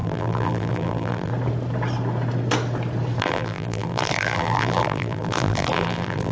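Metal spoon stirring chunks of pork in a pot of boiling broth, clinking against the pot several times in the second half, over the steady bubbling of the broth.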